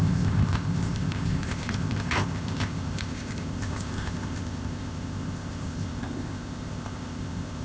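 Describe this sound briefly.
Dry cornstarch crunched between the teeth.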